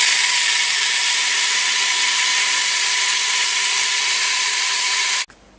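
Bullet-style personal blender running at a steady pitch, blending carrots and apples into a smoothie. It starts suddenly and cuts off suddenly near the end.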